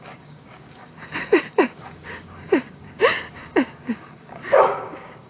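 Siberian husky whining and yipping excitedly at a squirrel up a tree: a string of about six short calls, each dropping in pitch, then one louder bark near the end.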